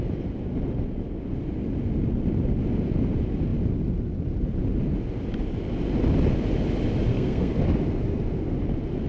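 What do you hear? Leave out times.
Wind buffeting the microphone of an action camera in flight under a tandem paraglider: a steady low rumble.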